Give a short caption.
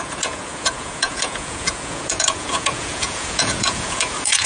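Irregular sharp metallic clicks and taps from a steel spanner working the union nut of a high-pressure fuel line on a Kia 2.0 CRDi diesel injector, a dozen or so over the stretch, some in quick pairs.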